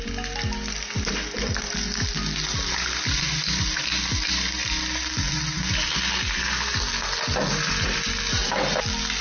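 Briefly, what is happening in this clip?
Perch fillet frying skin side down in hot oil in a frying pan.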